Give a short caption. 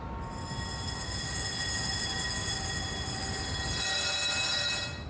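A sustained high, metallic squeal made of several steady tones, like train wheels on a rail.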